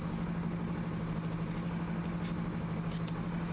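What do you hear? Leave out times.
A 2000 NovaBus LFS city bus's diesel engine and drivetrain running under way, heard from inside the cabin as a strong steady hum with engine notes rising and falling.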